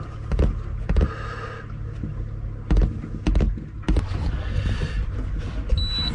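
Clicks and knocks of a plastic sun cover being handled and lifted off a Raymarine chart plotter. About five and a half seconds in, the plotter starts a high repeated beeping: its alarm sounding for a lost position fix.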